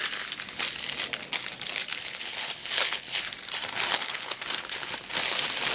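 Clear plastic packets of diamond-painting drills crinkling and rustling as they are handled, in quick irregular bursts that die down just before the end.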